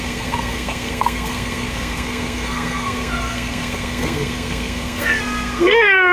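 Meowing: a few faint meows in the middle, then one loud, wavering meow about six seconds in.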